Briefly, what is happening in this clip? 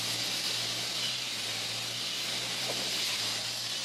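Steady construction-site background noise: an even hiss with a low machine hum underneath.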